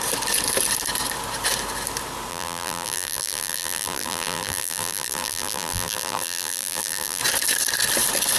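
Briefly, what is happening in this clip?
Eastern Hercules beetles' claws and horns scratching and clicking on a foam board and against each other's shells as they grapple, with a pencil prodding them.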